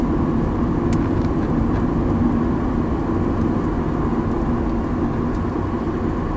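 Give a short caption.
Westbound St. Lawrence & Atlantic freight train rolling by, a steady low rumble that slowly grows louder.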